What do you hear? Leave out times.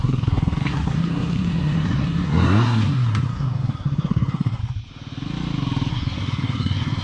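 Enduro dirt bike engine being ridden, its revs rising and falling with the throttle.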